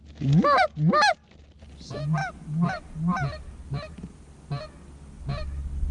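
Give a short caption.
Canada goose honking.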